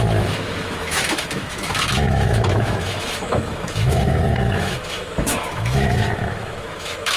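A big cat giving four deep calls about two seconds apart, each lasting about a second, with a few sharp clicks between them.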